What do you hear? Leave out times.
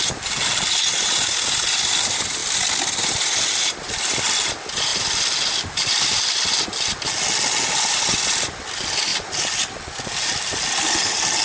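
Turning tool cutting into a spinning glued-up wooden cylinder on a wood lathe: a steady shaving, scraping noise, broken now and then by brief gaps where the tool lifts off the wood.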